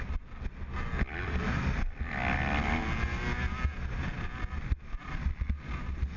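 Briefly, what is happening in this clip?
Motocross bike engine heard close up from the bike itself, revving up and falling back over and over as the rider accelerates, shifts and rolls off the throttle around the track, with brief dips where the throttle is chopped.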